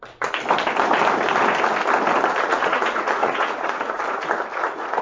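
Audience applauding: a few scattered claps, then full applause from under half a second in.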